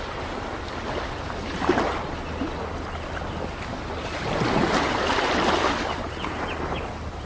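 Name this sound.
waves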